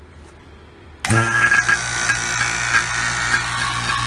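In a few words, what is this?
vacuum pump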